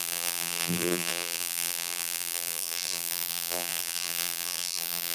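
Metal spatula stirring grated beetroot in a metal kadai, scraping against the pan several times in short strokes, over a faint steady sizzle of the beetroot frying in oil.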